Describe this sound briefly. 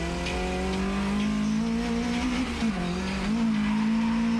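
Toyota drift car's engine held at high revs while sliding, with tyre squeal.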